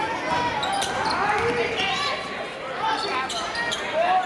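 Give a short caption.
Live basketball game in a gym: the ball bouncing on the hardwood court and shouting voices, echoing in the large hall.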